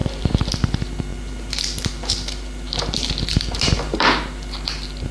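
Hands working the wound aluminium foil element out of a cut-open fan capacitor with a tester screwdriver: scattered small clicks, taps and crinkles, with one longer crinkling rustle a little after three and a half seconds in.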